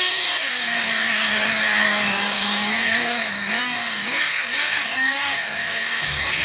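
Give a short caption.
Small motor of a radio-controlled snowmobile whining, its pitch rising and falling as the throttle is worked.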